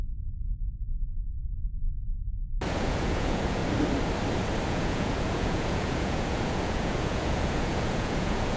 Uieum Dam after heavy rains
After several weeks of heavy rains. Uieum Dam perspectives (in order) downstream safety railing, downstream aspect, lamp post, upstream aspect, downstream aspect, upstream aspect.
강원도, 대한민국, August 2020